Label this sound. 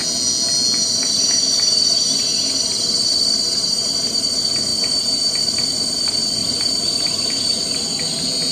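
insects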